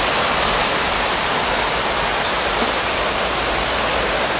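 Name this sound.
river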